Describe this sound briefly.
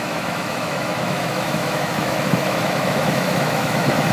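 Kubota M135GX tractor's diesel engine working under load as it pulls a four-furrow Pöttinger plough through the soil.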